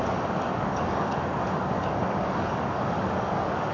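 Steady rushing of a car's air-conditioning blower inside a closed cabin.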